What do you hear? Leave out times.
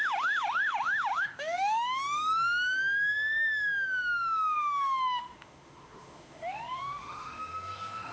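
Fire truck siren in a fast yelp.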